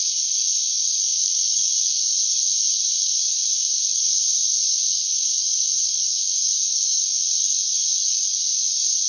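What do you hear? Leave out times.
Male lyric cicada (Neotibicen lyricen) singing one long, high-pitched buzz that does not pulsate.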